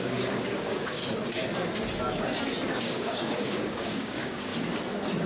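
Indoor audience applauding steadily with dense clapping, under a murmur of voices.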